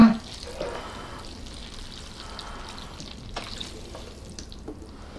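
Metal tongs lifting sauced jjapaghetti noodles in a pan: soft, wet, sticky handling sounds with a faint hiss and a few light clicks. One short louder sound comes just after the start.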